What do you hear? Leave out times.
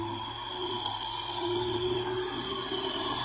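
Kubota MT6040 tractor's diesel engine running as it pulls a rotary tiller through wet mud.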